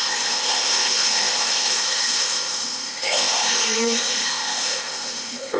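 Chainsaw revving up and falling back twice, each run lasting about two seconds, as the saw cuts into a palm tree.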